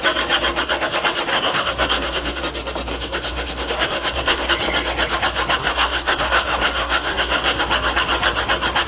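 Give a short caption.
A pencil shading back and forth on lined notebook paper, in a long unbroken run of quick, even rubbing strokes as the brown is filled in.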